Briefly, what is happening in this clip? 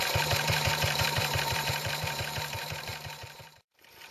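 1939 Lister D single-cylinder stationary engine running steadily on paraffin under the load of a belt-driven blower, a fast even clatter of firing strokes.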